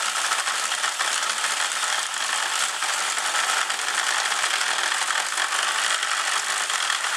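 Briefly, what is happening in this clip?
Power drill spinning a fitting-saver cutter whose metal teeth grind a glued-in PVC pipe out of an ABS fitting socket.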